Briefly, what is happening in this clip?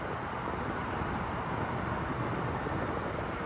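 Sound Transit Link light rail train pulling out and passing, a steady rumble of wheels on rail that grows slowly louder.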